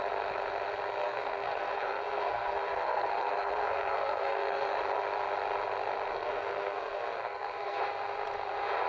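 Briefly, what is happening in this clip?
Medium-wave (AM) radio band noise.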